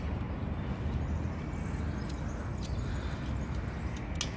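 Plastic seat-belt buckle and strap of a children's ride-on car clicking as they are handled: a sharp click at the start and another about four and a half seconds in, with a few fainter ticks between, over a low steady background rumble.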